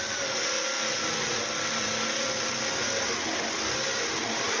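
Electric hand drill running steadily as it bores a hole through the sheet-steel door of an electrical distribution panel. Its whine wavers slightly in pitch.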